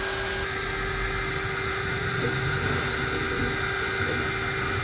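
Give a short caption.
Laser cutter running while it cuts a gasket: a steady machine hum and fan noise holding several constant tones, shifting abruptly a few times.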